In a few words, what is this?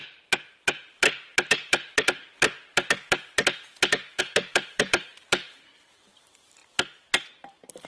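knife batoning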